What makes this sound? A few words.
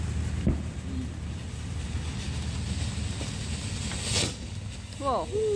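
firework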